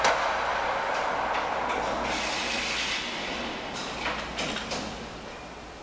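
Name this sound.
background noise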